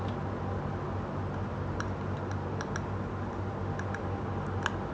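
Small plastic toy pieces being handled, giving a scatter of light clicks and taps, over a steady low hum.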